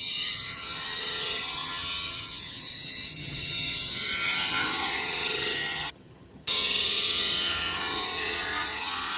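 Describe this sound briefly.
Bench grinder wheel grinding a steel spade blade: a steady hissing grind over the motor's hum.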